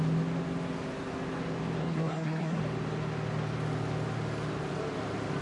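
A vehicle engine running steadily, a low hum with a wash of noise over it.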